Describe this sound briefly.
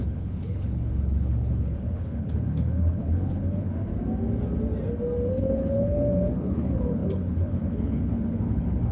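Scania K94UB city bus heard from inside the cabin: its rear-mounted diesel engine idles with a pulsing low rumble.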